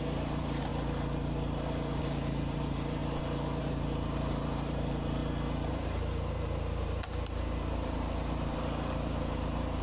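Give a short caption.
Pressure washer's engine running steadily.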